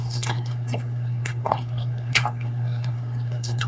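A person chewing a bite of chicken nugget: faint, irregular soft clicks and wet mouth sounds over a steady low hum.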